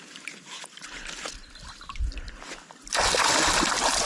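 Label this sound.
fish splash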